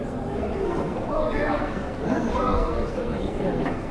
Rue Ducis, Chambéry, France - Place du Théâtre
Place du Théâtre Charles Dullin . Ceux qui viennent s'assoir pour boire un pot en terrasse et ceux qui viennent boire l'eau à la fontaine publique.